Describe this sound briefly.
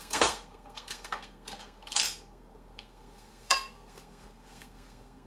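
Ceramic bowls and dishes clattering and clinking as they are picked up and handled, a string of sudden knocks, the sharpest clinks ringing briefly.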